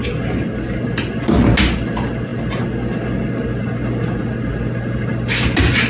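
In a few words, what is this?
cardboard box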